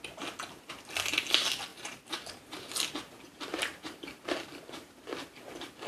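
Close-up chewing and biting of food: irregular wet clicks and crunches, with a louder crunchy bite about a second in.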